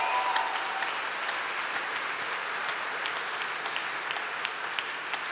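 A large audience applauding, a dense patter of many hands clapping that is loudest at the start and slowly eases off.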